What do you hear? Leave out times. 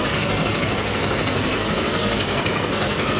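A steady engine hum of an idling truck.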